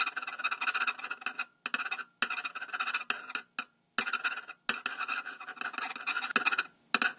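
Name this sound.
pen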